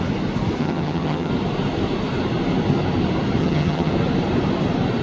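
Small ocean waves breaking and washing up over wet sand: a steady rush of surf with no distinct pauses.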